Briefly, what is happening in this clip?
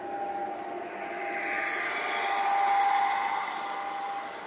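G-scale model diesel locomotive and train running along garden railroad track.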